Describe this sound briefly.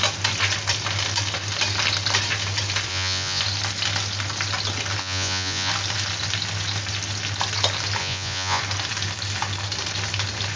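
A whole fish shallow-frying in hot oil in a wok, sizzling steadily with dense small pops and crackles. A metal spatula moves in the pan now and then.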